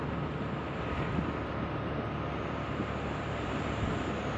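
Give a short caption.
Steady rush of wind and road noise while riding a motorbike at road speed, with the bike's engine running underneath.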